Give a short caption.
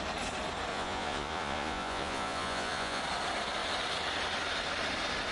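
GBRf Class 66 diesel-electric locomotive, with its two-stroke V12 diesel engine, running as it hauls a train of covered hopper wagons slowly past. Its steady engine rumble mixes with the wagon wheels rolling over the track and a few thin steady squealing tones.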